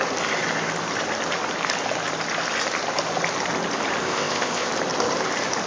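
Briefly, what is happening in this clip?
Thick beef curry bubbling and sloshing in a metal pot as a wooden spoon stirs it, with small scrapes and knocks of the spoon against the pot. A faint steady low hum runs underneath.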